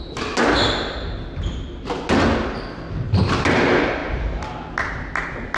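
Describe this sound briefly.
Squash rally.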